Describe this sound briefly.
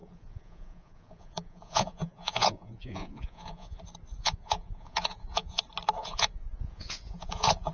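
Handling noise from a scoped rifle picked up by a camera mounted on it: scattered small clicks and knocks.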